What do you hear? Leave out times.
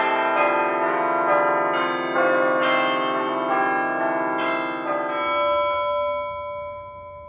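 Church bells ringing a fast sequence of struck notes in two long runs.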